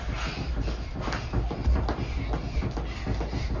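Skipping rope on carpet: soft, irregular thuds of feet landing and the rope passing, over a low steady rumble.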